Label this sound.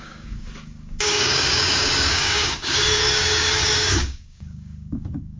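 drill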